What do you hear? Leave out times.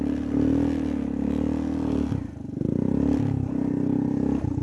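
Small off-road engine of a red Honda three-wheeler running under way on a rough snowy trail.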